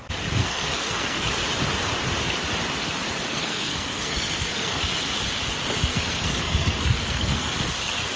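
Pieces of fish sizzling steadily as they fry in hot oil in a cast-iron kazan, a loud hiss that cuts in abruptly just after the start.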